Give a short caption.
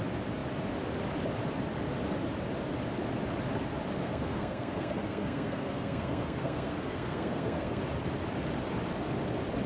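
Fast mountain river rushing over rocks.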